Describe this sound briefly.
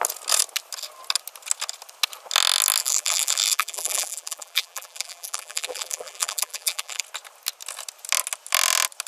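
Angle grinder cutting through the rusty sheet-metal door pillar.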